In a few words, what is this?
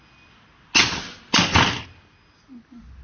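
wire stripper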